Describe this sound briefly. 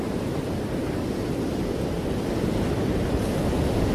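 Ocean surf breaking and washing up a sandy beach among rocks: a steady low rush.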